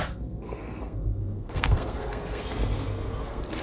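A few short, sharp clicks over a low steady hum: one right at the start, one about two seconds in and two close together near the end.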